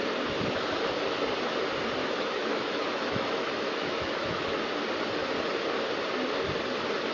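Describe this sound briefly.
A steady, even hiss of background noise that does not change.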